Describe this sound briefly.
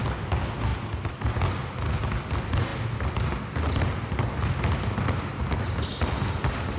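Several basketballs being dribbled at once on a hardwood gym floor, players each bouncing two balls: a dense, unbroken patter of overlapping bounces.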